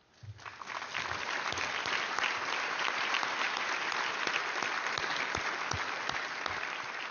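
Dinner audience applauding, with one pair of hands clapping close by at about three claps a second. It starts about half a second in and dies away near the end.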